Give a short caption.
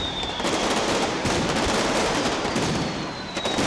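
Fireworks display: a dense, continuous barrage of aerial shells bursting and crackling, very loud.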